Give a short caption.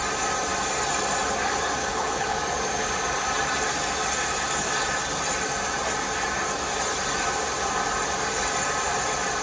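Bulleid rebuilt West Country class steam locomotive 34028 standing with steam hissing steadily from low down by its cab.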